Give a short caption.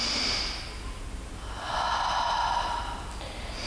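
A woman's slow, deliberate breathing in a calming finger-breathing exercise.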